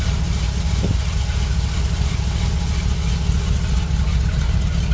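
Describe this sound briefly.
Chevrolet 366 gas V8 of a 1986 C6500 flatbed truck idling steadily with a low, even hum.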